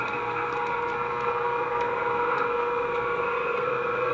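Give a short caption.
Steady hum made of several held tones.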